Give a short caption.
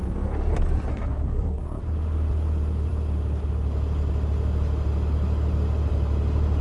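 Lifted Jeep Cherokee's engine running, its pitch shifting up and down as it moves along the trail.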